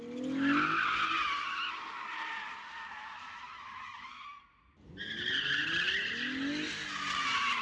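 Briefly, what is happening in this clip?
Infiniti G35 coupe's rear tyres squealing and skidding in about five long bursts as it spins donuts, with short breaks between them. Under the squeal its 3.5-litre V6 revs up again and again through the automatic gearbox and open differential. The rear tyres are worn nearly bald.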